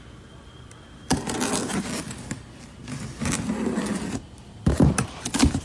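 Box cutter slitting the packing tape along a cardboard box, in two scraping, tearing strokes, followed near the end by a few sharp knocks of the cardboard box being handled and opened.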